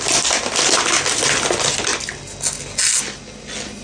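Plastic snack bag of corn sticks crinkling and crackling as it is handled and sticks are pulled out, then one short, sharper crinkle about three seconds in.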